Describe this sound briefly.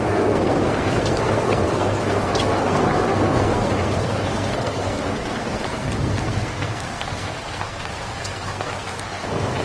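Steady rain with light traffic on wet roads.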